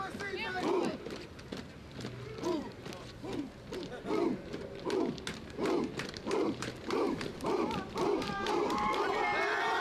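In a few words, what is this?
crowd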